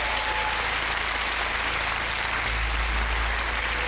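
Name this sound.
applause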